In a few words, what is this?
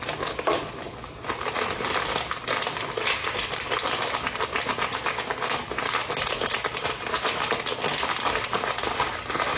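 plastic bag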